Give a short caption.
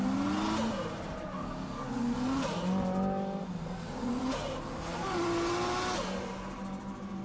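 Toyota JZX straight-six engine heard from inside the cabin while drifting.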